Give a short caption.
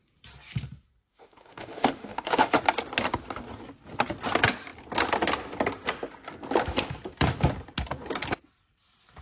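A few scissor snips through plastic ties.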